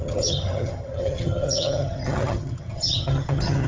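A small bird chirping: short high chirps repeated about every second and a half, three times.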